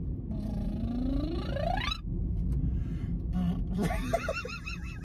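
A lip-roll vocal siren: a buzzing voice glides steadily up from low to high pitch and breaks off about two seconds in. About two seconds later comes a short vocal sound whose pitch wobbles quickly up and down. A car's steady low road rumble runs underneath.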